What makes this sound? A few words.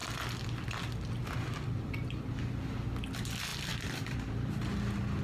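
paper wrapper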